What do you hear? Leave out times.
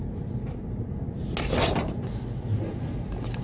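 Handling noise from paper and a plastic clamshell food container: a few light taps and rustles.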